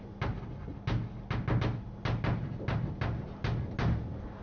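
Chalk writing on a blackboard: about a dozen sharp, irregular taps and clicks of the chalk against the board, over a faint steady low hum.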